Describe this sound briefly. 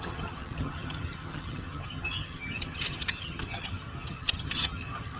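Baby monkey peeling and eating lychees, with sharp cracking clicks from the shells over a steady low outdoor rumble and a few bird chirps.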